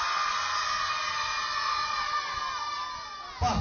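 A crowd shouting and cheering together in one long sustained cry of many overlapping voices, tapering off near the end.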